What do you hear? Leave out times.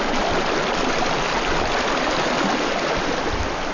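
Shallow mountain stream rushing and splashing over rocks, heard close up.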